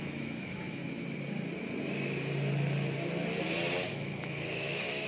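Engine of a passing motor vehicle. It swells to its loudest about halfway through and then fades, its pitch shifting.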